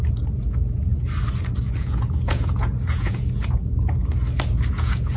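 A paperback picture book being opened and its pages handled: soft paper rustles and several light ticks, over a steady low hum.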